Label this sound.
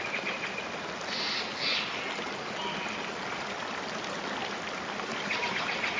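embroidery thread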